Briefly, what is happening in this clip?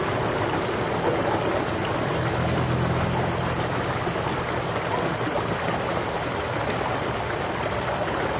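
Steady rushing of a shallow stream pouring out of a culvert and over rocks.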